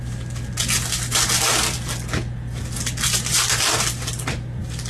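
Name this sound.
card pack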